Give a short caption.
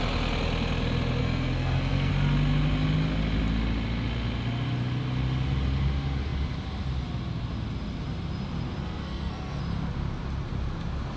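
Motor vehicle engines running, a steady low rumble whose pitch slowly rises and falls.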